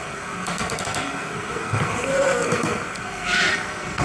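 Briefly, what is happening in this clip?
Clicks from a computer keyboard and mouse: single scattered clicks.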